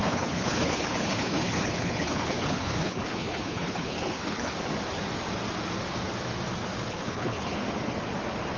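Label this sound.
stream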